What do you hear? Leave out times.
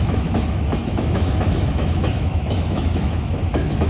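Double-stack container train's freight cars rolling past: a steady, deep rolling noise with a few faint clicks scattered through it.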